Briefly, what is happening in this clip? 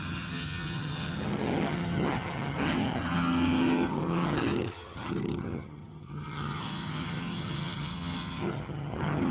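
Motocross dirt bike engine revving up and down over and over as the throttle is opened and shut through jumps and corners, with a couple of brief lulls.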